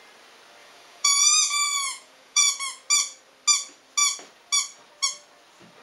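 Rubber squeaky toy ball squeezed by hand: two longer squeaks, then seven short ones about half a second apart.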